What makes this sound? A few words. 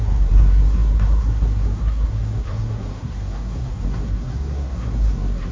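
clock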